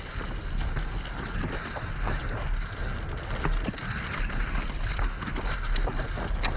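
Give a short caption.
Mountain bike tyres rumbling over a loose dirt and gravel trail on a fast descent at about 27 km/h, with wind buffeting the camera microphone and frequent small clicks and knocks from the bike rattling over stones.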